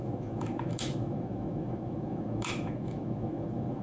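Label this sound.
desoldering pump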